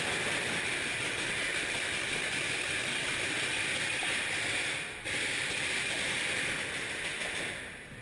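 Paintball markers firing in long rapid strings, a dense rattle echoing through a large indoor arena. It stops briefly and starts again abruptly about five seconds in, then dies away, and a new burst starts suddenly near the end.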